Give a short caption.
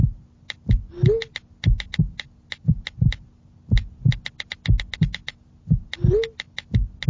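A heartbeat.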